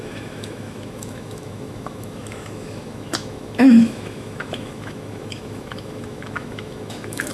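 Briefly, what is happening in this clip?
Close-miked mouth-closed chewing of a mouthful of cheesy lasagna, faint wet clicks and smacks.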